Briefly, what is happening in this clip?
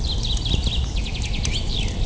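Campfire crackling, with sharp pops scattered through, over a low steady rumble.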